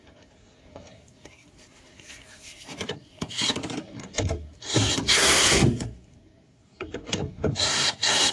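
Cordless drill/driver running in short bursts while driving the 8 mm bolts back into a pickup's taillight housing: several brief runs, the longest and loudest near the middle, then more after a pause of about a second.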